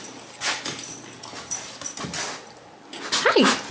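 A small Bichpoo puppy making two or three faint, short breathy sounds close by. Near the end comes a woman's loud, high 'Hi' that falls in pitch.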